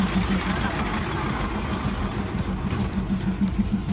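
Diesel train engine running with a steady rhythmic throb as the train moves slowly through a market.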